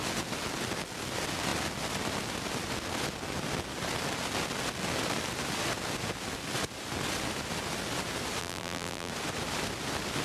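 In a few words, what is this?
tape hiss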